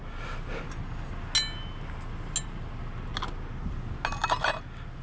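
Dishes clinking as they are handled and sorted: a few separate sharp clinks with short ringing, then a quick rattle of several clinks together about four seconds in.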